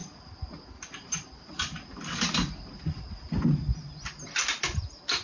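Several sharp metallic clicks and knocks, a few in quick pairs, from a bolt-action rifle being handled on a bench rest; no shot is fired.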